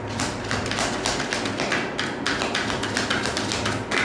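Tarot cards being handled on the table: a steady run of short, light taps and flicks, about three or four a second.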